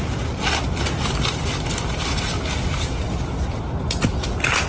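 Rustling and cracking of corn stalks, leaves and husks being handled and snapped by hand, with a sharp crack at the start and another near the end.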